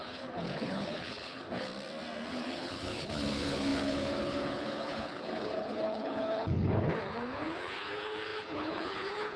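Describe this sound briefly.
Drag kart powered by a Honda CBR600 motorcycle engine accelerating hard down the strip at high revs.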